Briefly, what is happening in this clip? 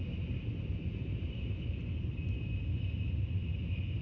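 Cabin noise of a Nozomi Shinkansen bullet train running at speed.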